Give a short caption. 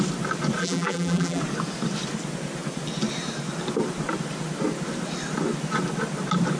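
Kitchen knife cutting into a whole tilapia on a plastic cutting board: a run of short scratchy strokes and clicks as the blade works behind the head and along the body.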